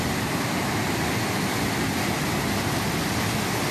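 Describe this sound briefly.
Tiered waterfall cascading over rocks: a steady, full rush of white water.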